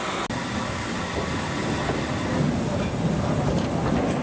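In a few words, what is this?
steam train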